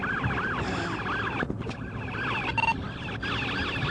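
Police car sirens on fast yelp, rising sweeps repeating about three times a second, with more than one siren overlapping. A short steady tone sounds briefly a little before the end.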